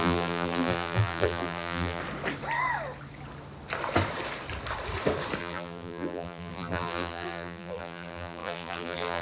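Pool water splashing and sloshing as children kick and stroke while swimming underwater. A brief child's voice comes in about two and a half seconds in.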